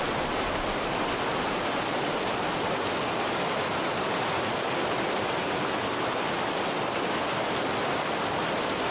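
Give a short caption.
Fast-flowing river rushing steadily over rocks and through rapids.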